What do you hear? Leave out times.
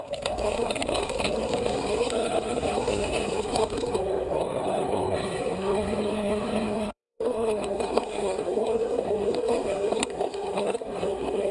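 Mountain bike being ridden over a dirt trail, heard through a bike- or helmet-mounted camera: a steady loud rush of wind noise and rattling from the bike.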